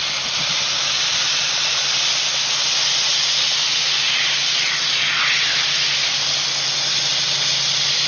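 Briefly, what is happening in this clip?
IK Foam Pro 2+ hand-pump pressure sprayer with the dry pickup tip fitted, spraying thick foam in a steady hiss with slight swells in strength.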